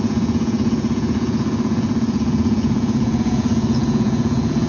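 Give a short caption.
Inside a BKM 32102 trolleybus under way: a steady low electric hum from its traction equipment, mixed with road noise.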